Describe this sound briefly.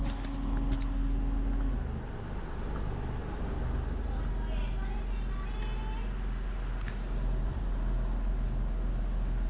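A car engine idling, heard from inside the cabin as a steady low hum.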